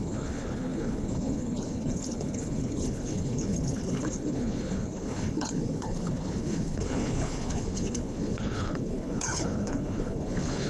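Liquid poured into a pot while making tea on a camp stove, with a few sharp clinks of cookware over a steady low rumble.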